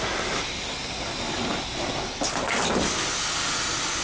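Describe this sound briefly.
Metal hand tools clinking and clattering on a workpiece: an adjustable spanner is taken off a tap and locking pliers are clamped onto it.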